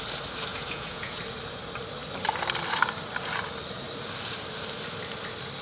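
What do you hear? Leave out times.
Crisp deep-fried crickets being tipped from a metal strainer onto a plate.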